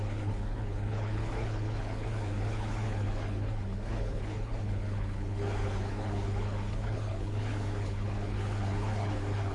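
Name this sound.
car engine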